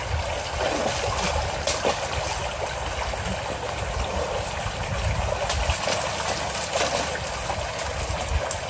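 Shallow rocky creek flowing and trickling over stones, with a few brief clicks.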